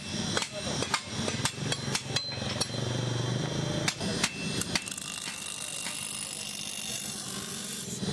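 Bench grinding wheel running steadily as a knife blade is ground on it, under a run of sharp knocks, about two to three a second, that stop about four and a half seconds in. Near the end a louder, pulsing low hum comes in.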